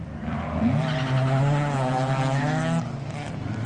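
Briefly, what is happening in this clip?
Vauxhall Astra GSi Group N rally car's four-cylinder engine driven hard, its note climbing repeatedly under acceleration and dropping sharply at each gear change and lift for a corner.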